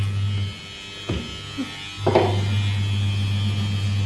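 A low, steady hum that cuts out under a second in and comes back about a second and a half later, with two brief knocks about a second apart.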